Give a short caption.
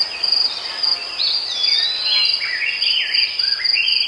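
Birds chirping and calling.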